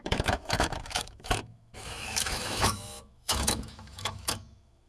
Sound effects > Other mechanisms, engines, machines
U-matic VTR tape insert sound 2
At the very start of the sound you can hear the cassette being inserted then shortly after the front loading mechanism takes the cassette inside the machine. Recorded with a Zoom H1n.